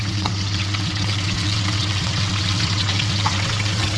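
Fish frying in a pan of hot oil: a steady sizzle with scattered crackles, over a low steady hum.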